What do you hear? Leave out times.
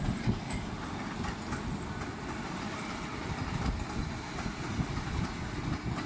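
A train running past with a steady rumble.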